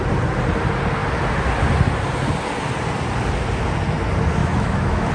Sound effects > Vehicles
Sun Dec 21 2025 (14)
Car passing by in highway